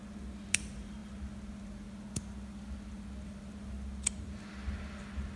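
Three small, sharp clicks, spaced about one and a half to two seconds apart, from fingers working the mount of a laser sight and LED light combo, with faint rustling of fingers on the housing over a steady faint hum.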